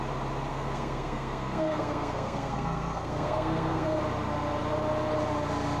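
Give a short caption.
Forklift engine running while the hydraulic mast is raised. A pitched hydraulic whine comes and goes several times over the engine.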